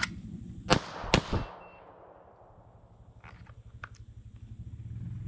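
Two loud shots from a Glock 48 9mm pistol about half a second apart, about a second in, each followed by a fading echo, fired from the draw on a shot timer's start signal. A steady low rumble runs underneath.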